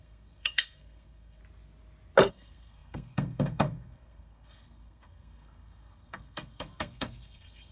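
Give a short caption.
Thrown axes striking a wooden throwing target (a log-slice disc patched with hardwood), giving sharp thunks and clusters of knocks.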